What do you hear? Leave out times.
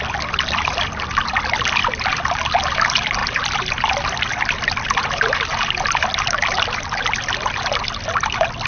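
A small mountain stream trickling and splashing over a rock step into a shallow pool: a steady babble of running water with quick, irregular splashes.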